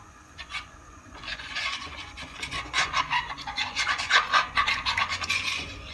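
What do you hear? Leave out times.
Spatula scraping and rubbing against the wok while fish is stirred in simmering chili sauce.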